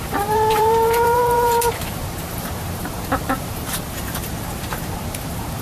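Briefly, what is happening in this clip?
Domestic hens clucking: a few short clucks.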